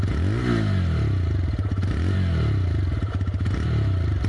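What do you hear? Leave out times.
TVS Raider 125's single-cylinder engine revved repeatedly from idle, each blip of the throttle rising and falling in pitch, heard close to the exhaust silencer.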